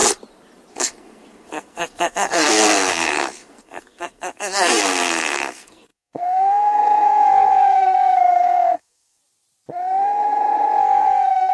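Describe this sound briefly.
A sequence of animal calls: three short calls that each fall in pitch, with a few sharp clicks between them.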